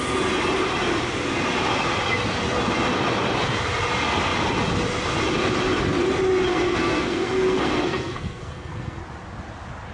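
SBB ICN tilting train (InterCity-Neigezug) passing close at speed: wheel-on-rail running noise with a steady whine through it. About eight seconds in the sound drops abruptly to a much fainter rumble.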